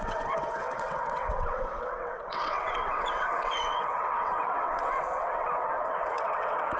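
A pack of deer hounds baying together in a continuous, overlapping cry while running a deer, growing louder about two seconds in.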